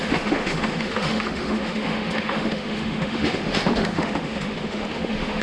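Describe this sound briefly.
Mountain bike rolling over a dirt and gravel trail: steady tyre noise with many small clicks and rattles from stones and the bike.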